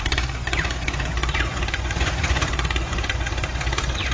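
Tractor engine idling with a steady, rapid putter. A few short high chirps sound over it.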